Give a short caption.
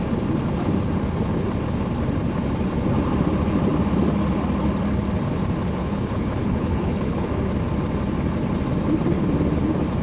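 Caterpillar C13 ACERT diesel engine of a NABI 40-SFW transit bus running steadily, heard from the rear seats inside the bus with its radiator fans on.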